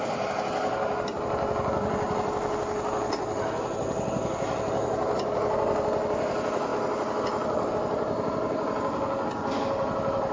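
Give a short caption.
Richpeace CNC computerized sewing machine stitching at speed, with a fast, steady needle rhythm.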